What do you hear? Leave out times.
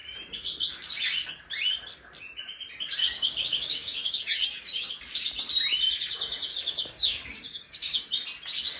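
A flock of European goldfinches (Major race) chirping and twittering, many calls overlapping, with brief lulls now and then.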